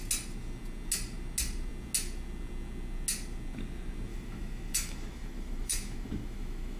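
Rear hub's freehub giving sharp, irregular clicks, about nine of them, as the wheel with its new 12-speed cassette is turned slowly by hand.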